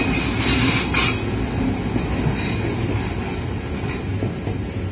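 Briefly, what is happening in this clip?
Odakyu commuter electric train passing slowly through a level crossing, its wheels squealing in high tones over a steady rumble of wheels on rail.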